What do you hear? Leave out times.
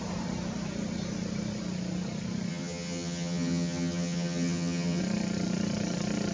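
An engine running steadily, slowly getting louder.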